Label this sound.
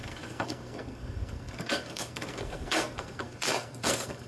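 plastic case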